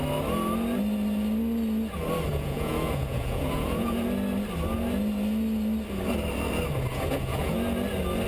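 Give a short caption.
Rally car engine at speed, heard from inside the cockpit, its revs climbing and dropping again and again.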